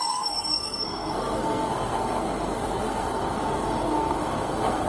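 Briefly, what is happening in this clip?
Class 150 Sprinter diesel multiple unit.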